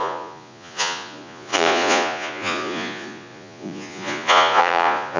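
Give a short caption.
Irregular clunks and knocks, about a dozen, some ringing briefly, as a Comfort Zone electric garage heater's casing is worked onto its ceiling mounting bracket.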